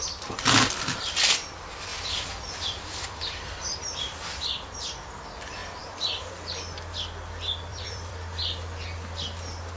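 Small birds chirping, short high calls repeating about once or twice a second, over a steady low hum. About a second in, two loud brief knocks or rustles.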